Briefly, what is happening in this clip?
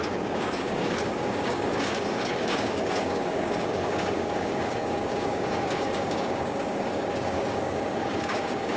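Diesel locomotive heard from inside its cab while under way: a steady engine drone with a constant whine, and irregular clicks and rattles from the wheels and the cab.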